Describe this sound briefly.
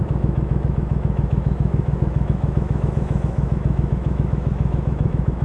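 Triumph Scrambler 900's parallel-twin engine idling steadily through an Arrow aftermarket exhaust, with an even, unchanging beat.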